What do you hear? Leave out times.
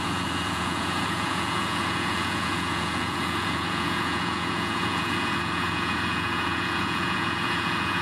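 Claas combine harvester running steadily with tractors nearby: a constant engine and machinery hum with a strong low tone.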